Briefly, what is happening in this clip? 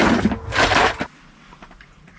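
Handling noise as a lake trout and a tape measure are laid out on snowy ice.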